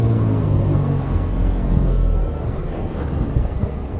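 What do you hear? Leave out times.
Boat engine running steadily over wind noise on the microphone.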